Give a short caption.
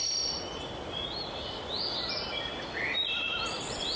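Several songbirds chirping and singing in short, high calls over a faint steady hiss of woodland ambience.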